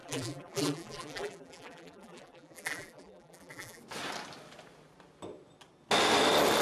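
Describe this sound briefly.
Bosch hammer drill turning a 65 mm core bit into a concrete screed floor: it runs with a whine that dips in pitch.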